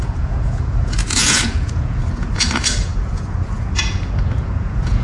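Handling noises from cable housing and zip ties worked against a bike frame: a short rasp about a second in, then a few sharp clicks, the loudest about two and a half seconds in, over a steady low rumble.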